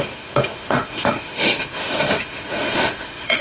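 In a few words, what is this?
spoon on plate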